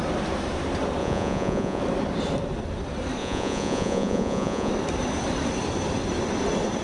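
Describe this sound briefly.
South Western Railway Siemens Desiro electric multiple unit running past along the platform: a steady rumble of wheels on rail.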